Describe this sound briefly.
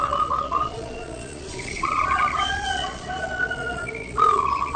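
Zebra doves (perkutut) cooing in repeated trilled phrases, note after note.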